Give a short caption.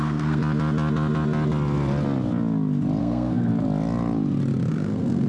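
Honda Grom minibike engines running.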